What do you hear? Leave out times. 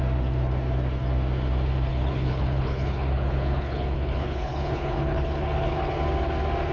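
Pickup truck driving on a dirt road, heard from inside the cab: a steady engine drone with a whine that drifts slightly in pitch, over a low road rumble.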